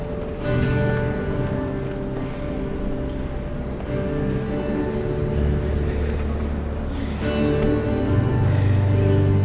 people celebrating mass on sunday. strange choir singing softly...